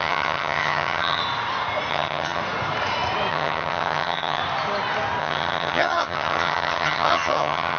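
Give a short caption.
Volleyball rally on a hardwood court in a large, echoing hall: a steady hubbub of many spectators' voices.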